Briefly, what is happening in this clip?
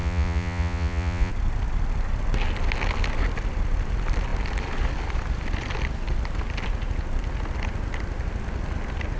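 Wind buffeting the microphone of a mini camera carried aloft by a balloon: a steady low rumble with gusty surges.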